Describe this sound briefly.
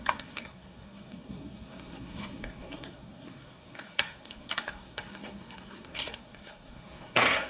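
Handling noise from work on a chainsaw: light clicks and rattles of needle-nose pliers against the saw's plastic housing while the fuel line is pulled from the tank.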